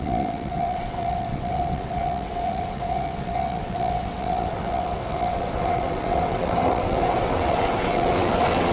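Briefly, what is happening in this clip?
Japanese level-crossing bell ringing in a quick repeating ding while a JR East E233-series electric commuter train approaches and passes.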